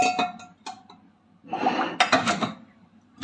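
Kitchenware being handled: a stainless steel colander clinks with a short ring as it is set down on the counter, followed by a rattling clatter and a sharp knock as a plastic container is handled in the sink.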